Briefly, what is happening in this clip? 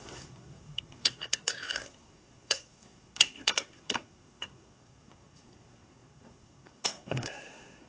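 Irregular sharp clicks and light metallic ticks, some in quick little runs, as needle-nose pliers bend a stiff new stainless-steel cotter pin into a brake caliper's pad pin.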